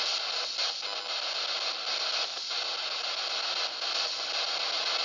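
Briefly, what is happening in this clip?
S-Box ghost scanner (spirit box) sweeping the FM radio band: a loud steady hiss of radio static with a few brief breaks as it steps through the channels, no station coming through.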